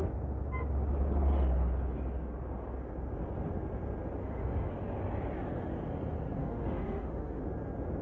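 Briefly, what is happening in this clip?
Road traffic and engine noise heard from a vehicle following a bus, a steady rumble.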